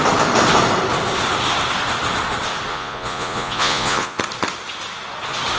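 Steady rustling and scuffing noise of a player moving with gear close to the camera. A little after three and a half seconds in come three sharp cracks of airsoft pistol shots.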